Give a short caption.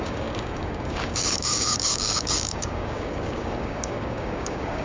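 Heavy sturgeon rod's reel drag buzzing in four bursts as the hooked fish pulls line off.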